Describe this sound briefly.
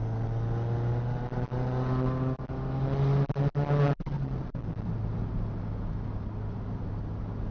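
Ford Fiesta ST Mk7's turbocharged 1.6 EcoBoost four-cylinder with a side-exit exhaust, heard from inside the cabin while driving.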